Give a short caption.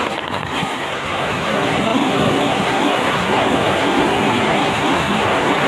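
Steady heavy rain falling on hop vines, grass and wet pavement, with scattered sharper drop hits.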